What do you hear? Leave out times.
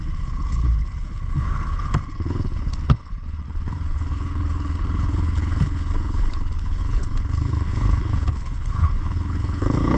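Dirt bike engine running under load on a trail, its revs rising and falling as the throttle is worked. Occasional knocks and clatter come from the bike over rough ground.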